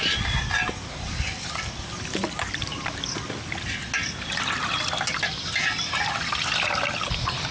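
Broken rice being washed by hand in a steel bowl of water: water sloshing and trickling as the grains are swirled, with scattered light clicks against the metal.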